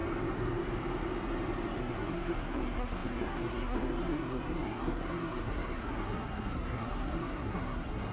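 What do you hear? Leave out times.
Steady aircraft cabin noise inside a Boeing 787's crew rest compartment: an even, unbroken rush of air and machinery hum.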